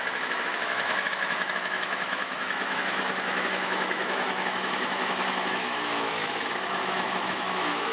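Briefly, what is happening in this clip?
Toro CCR 2450 snowblower's 5 hp two-stroke R-Tek engine running cold on choke, first run in a year. Its speed sags and recovers, hunting a little.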